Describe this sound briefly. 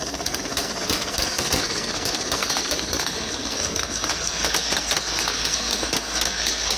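A large helicopter lifting off and flying away low.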